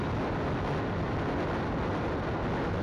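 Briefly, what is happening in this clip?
Honda Shadow V-twin cruiser motorcycle under way: loud, steady wind rush on the microphone mixed with engine and road noise.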